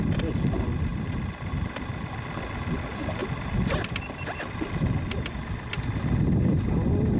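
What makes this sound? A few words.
wind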